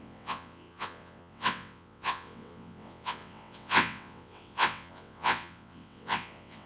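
Fingers poking into thick neon slime in plastic tray compartments, making a dozen or so sharp sticky pops and clicks at an uneven pace, roughly two a second.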